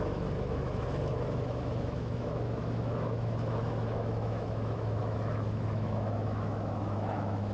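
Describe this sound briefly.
Twin Suzuki 250 outboard motors running steadily under way, a low engine drone, with the hull splashing through choppy waves.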